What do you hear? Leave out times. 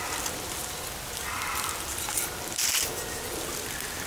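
Man blowing on a freshly lit dry-twig campfire to get it going: several short puffs of breath.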